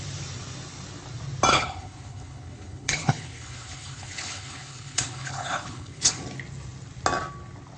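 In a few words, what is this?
cooking pan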